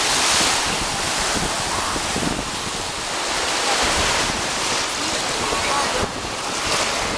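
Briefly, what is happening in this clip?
Small sea waves breaking and washing up a sandy shore, with wind buffeting the microphone and faint voices of people on the beach.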